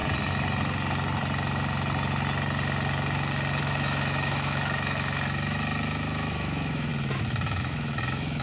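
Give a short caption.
Small engine of a walk-behind reaper running steadily as the machine is walked through the crop cutting barley.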